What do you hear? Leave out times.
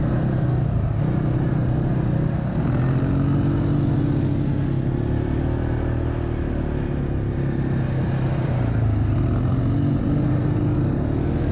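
ATV engine running while under way, its pitch rising and falling as the throttle is opened and eased.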